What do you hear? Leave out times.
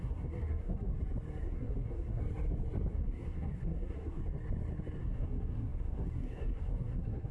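The boat's outboard motor runs steadily at speed, its tachometer near 4,500 rpm, as the hull moves over the water.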